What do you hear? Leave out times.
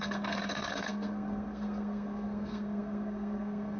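Arc welder laying short welds on a Generac generator's air filter housing, run hot and quick.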